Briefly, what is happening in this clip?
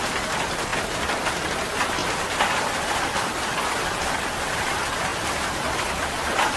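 Steady heavy rain falling on leaves and ground.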